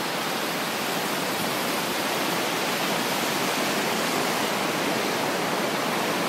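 Steady, even rushing of sea surf and wind on an open beach, growing slightly louder.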